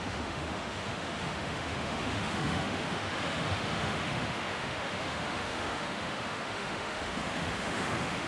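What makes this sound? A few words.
ocean waves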